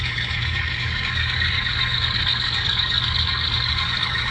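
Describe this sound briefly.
Factory sound decoder of an HO scale Atlas ALCO diesel locomotive playing a diesel engine running, through its small onboard speaker, with light clicking from model freight cars rolling over the track.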